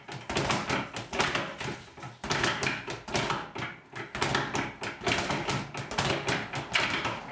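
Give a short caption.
A speed bag punched in fast runs by a gloved boxer, the bag rebounding off its overhead platform in a rapid, continuous stream of thuds and taps.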